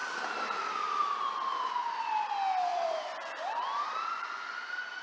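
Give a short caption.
Los Angeles Fire Department tiller ladder truck's siren wailing as it responds to a call.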